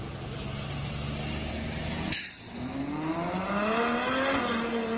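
A low engine rumble from passing traffic, cut off abruptly about one and a half seconds in. It is followed by a sports car's engine accelerating hard, its pitch climbing for about two seconds, then a brief dip as at a gear change before it holds a high steady note.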